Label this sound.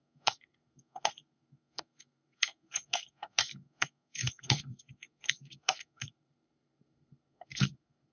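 computer keyboard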